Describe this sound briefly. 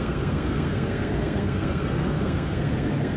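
Steady road and engine rumble heard from inside the cabin of a car moving along a highway.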